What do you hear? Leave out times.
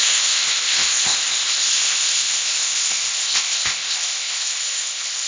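Small sor puti fish sizzling loudly in hot oil in an aluminium kadai.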